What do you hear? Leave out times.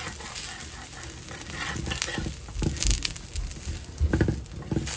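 Dosa batter sizzling steadily on a hot tawa.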